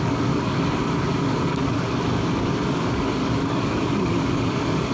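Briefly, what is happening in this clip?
A steady low hum with hiss, like a running machine or fan.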